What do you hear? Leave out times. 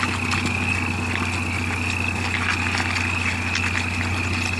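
Supercharged Toyota Land Cruiser 80-series straight-six running at low speed as the truck crawls through mud and slush.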